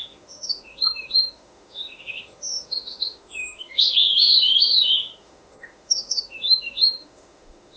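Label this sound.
toy motor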